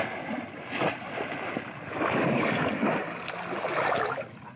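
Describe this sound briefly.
Shallow water splashing as a conical bamboo polo fish trap is plunged down into a flooded field: a couple of sharp splashes.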